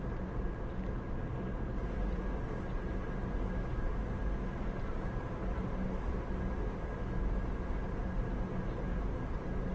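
Steady low rumbling background noise with a faint high-pitched whine running through it.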